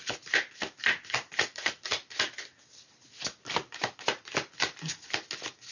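A deck of oracle cards being shuffled by hand: a quick, even run of soft card slaps, about four or five a second, with a short break a little before halfway.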